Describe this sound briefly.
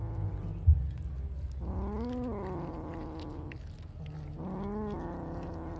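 Domestic cat growling and yowling while eating raw fish, the warning sounds of a cat guarding its food from other cats.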